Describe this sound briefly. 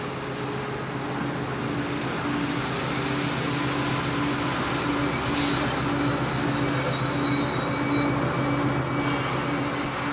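FS D445 diesel-electric locomotive's engine running with a steady low hum as it approaches hauling a regional train, growing steadily louder.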